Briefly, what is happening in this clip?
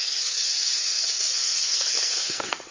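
Helium hissing from an inflator nozzle into a clear latex globe balloon filled with feathers, let through in four long bursts with short breaks between them, a gentle fill so the spinning feathers don't pop the balloon.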